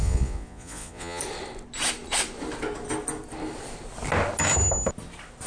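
Metal clinks and knocks as the parts of a metal snowmobile track stand are handled and fitted together by hand, with a louder clatter of metal about four seconds in.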